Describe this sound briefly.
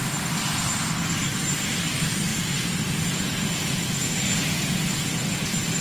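Steady aircraft engine noise.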